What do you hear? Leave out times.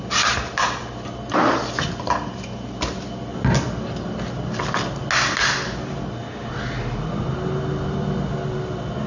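A knife cutting an apple on a wooden cutting board: irregular sharp knocks and clicks as the blade goes through and strikes the board.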